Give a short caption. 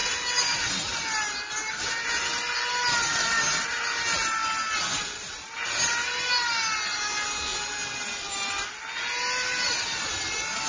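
Dremel rotary tool grinding inside a PVC pipe connector, smoothing down the inner lip. Its motor whine dips and recovers in pitch again and again as the bit is pressed into the plastic, over a steady hiss of grinding.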